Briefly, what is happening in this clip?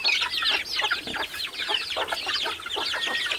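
A flock of hens and young chickens clucking continuously while they feed on scattered grain.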